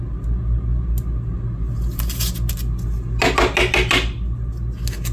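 Trading cards being handled by hand: a brief soft rustle, then a quick run of about six sharp clicks in under a second, over a steady low hum.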